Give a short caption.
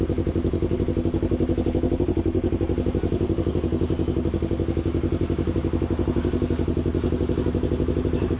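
Yamaha R3's parallel-twin engine idling steadily, an even, rapid pulsing with no revving.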